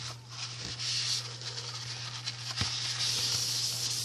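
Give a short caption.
Paper towel rubbing and wiping across a tabletop, mopping up spilled soap batter.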